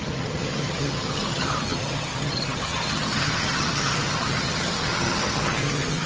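Car driving slowly, heard from inside the cabin: a steady low engine and road hum under tyre hiss on wet pavement that swells a little midway, with a brief low thump near the end.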